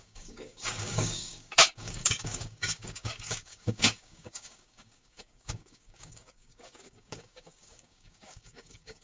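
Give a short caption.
Pet-food tin, spoon and bowl clattering as food is spooned out.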